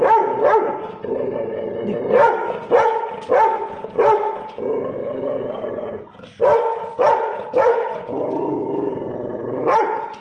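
A chained young dog barking over and over in runs of three or four sharp barks. Between the runs it keeps up a drawn-out, howling whine.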